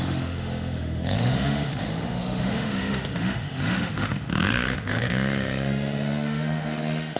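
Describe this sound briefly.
Yamaha Raptor 700 and Suzuki LTZ 400 sport quads' single-cylinder four-stroke engines running and revving. The pitch rises and falls again and again as the throttle is opened and let off.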